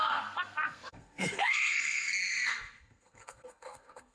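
A startled scream about one and a half seconds in, one high cry held for about a second and a half before it breaks off.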